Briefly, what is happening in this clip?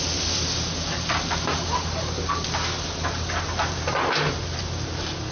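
Pork ribs sizzling on a hot barbecue grill grate as the racks are laid down.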